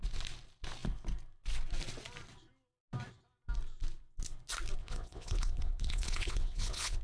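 Paper mailer envelope and clear plastic bag rustling and crinkling as cards in hard plastic holders are unpacked by hand, in irregular short bursts with brief gaps.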